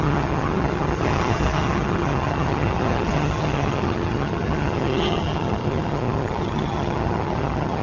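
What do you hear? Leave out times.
A six-month-old Maine Coon kitten purring steadily as it is licked and groomed.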